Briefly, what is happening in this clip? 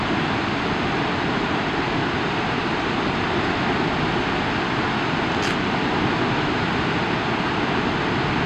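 Cascada San Rafael, a 480-foot waterfall at full flow, its falling water making a steady, even rush that holds the same level throughout.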